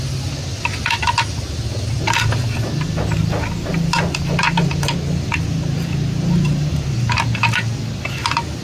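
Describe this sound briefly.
Irregular sharp clicks and taps of small plastic toys being handled, some in quick clusters, with a faint low hum behind them for part of the time.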